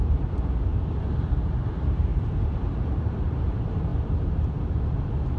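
Road noise inside a car's cabin at motorway speed: a steady low rumble from tyres, wind and engine, unchanging throughout.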